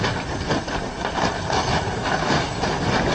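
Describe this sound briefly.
CH-47 Chinook tandem-rotor helicopter running on the ground with a steady heavy rotor chop.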